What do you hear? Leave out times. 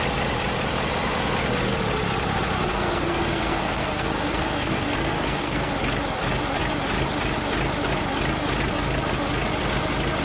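Freshly rebuilt 1923 Ford Model T four-cylinder flathead engine idling on its first run after a full rebuild.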